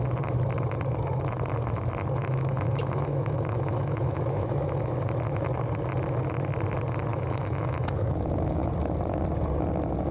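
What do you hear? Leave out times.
A small motorcycle engine running steadily while being ridden, with wind rushing over the microphone.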